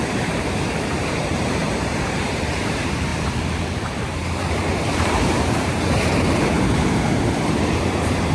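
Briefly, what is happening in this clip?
Sea waves breaking and washing up a sandy beach.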